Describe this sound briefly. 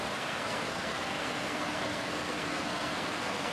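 Heavy storm surf breaking continuously: a steady, even rush of noise with no letup.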